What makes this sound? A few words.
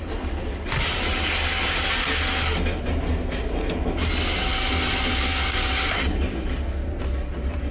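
electric screwdriver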